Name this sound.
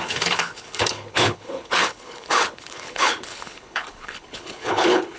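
footsteps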